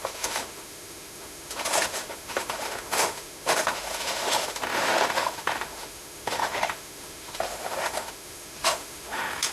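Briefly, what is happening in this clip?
Rummaging through spare iPhone logic boards and small parts at a workbench: irregular rustling, clicking and light clattering in short bursts with brief pauses.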